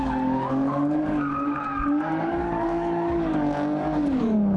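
A car's tires squealing continuously as it slides around in donuts, with the engine revving underneath. The squeal wavers in pitch and dips lower near the end.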